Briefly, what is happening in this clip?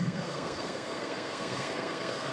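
Eurocopter EC135 air-ambulance helicopter running on the ground: a steady turbine whine with several held tones.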